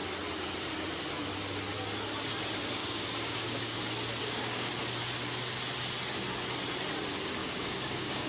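A vehicle engine running steadily over a constant hiss, its low hum stepping up slightly in pitch about a second in.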